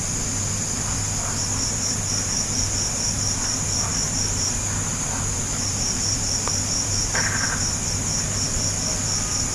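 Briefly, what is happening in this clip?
Insects chirping in a steady high-pitched trill.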